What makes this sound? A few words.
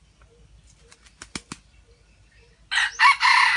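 rooster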